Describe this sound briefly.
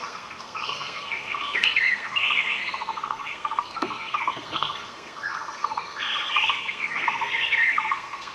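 Wild forest birds chirping and calling, several at once.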